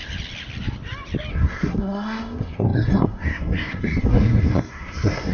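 Waterbirds, gulls and ducks among them, giving several short calls over a steady low rumble.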